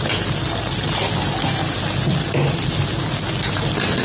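Chicken pieces bubbling and sizzling in their own juices in a steel kadai, a steady hiss broken by scattered pops, the loudest about two and a half seconds in.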